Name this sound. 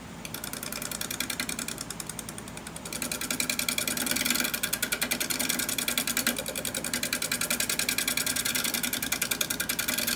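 wood lathe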